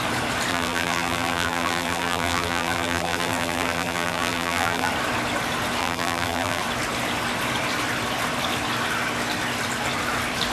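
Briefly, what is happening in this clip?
Wall-mounted waterfall fountain: water flowing steadily down its stone face and splashing into the copper trough at the bottom. A faint steady hum runs beneath the water.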